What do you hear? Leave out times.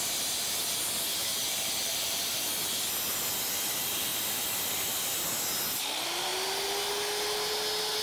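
Angle grinder with a cutoff disc cutting and grinding a steel hammer head clamped in a vise.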